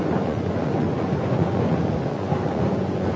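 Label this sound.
noise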